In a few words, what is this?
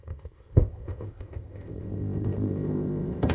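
sliding door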